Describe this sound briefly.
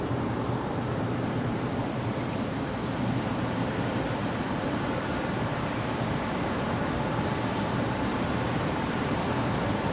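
Industrial exhaust fan running steadily.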